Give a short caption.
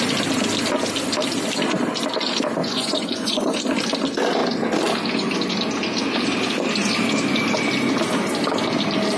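A stone pestle grinds and stirs wet peanut sauce on a ceramic plate: continuous wet scraping and sloshing with many small clicks.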